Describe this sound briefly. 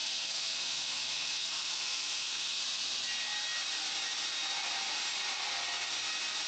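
Large circular blade of an electric swing-blade sawmill cutting lengthwise through a log: a loud, steady, high-pitched cutting noise with no let-up.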